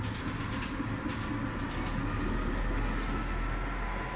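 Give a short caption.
Tatra T4D tram running, heard from inside the passenger car.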